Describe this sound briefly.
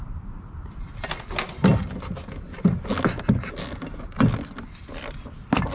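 Hand tools working fasteners on plastic engine-bay covers: a run of sharp clicks and metallic clinks, with a ratchet and small tools clattering.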